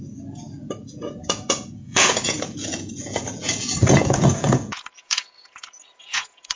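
Broken terracotta pot shards clinking and knocking together as they are handled and set down. There is one sharp knock about two seconds in, and scattered light clicks near the end.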